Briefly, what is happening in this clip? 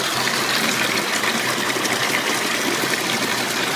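Mixed calf milk replacer pumped out through a hose nozzle, pouring in a steady stream and splashing into a plastic bucket partly full of milk.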